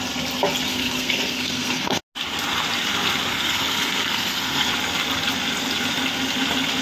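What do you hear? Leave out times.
Ghee melting and sizzling in a metal kadai.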